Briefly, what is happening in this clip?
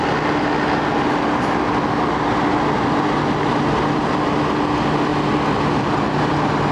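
Polarwind window air conditioner running: a steady rush of air from its fan with a constant hum underneath.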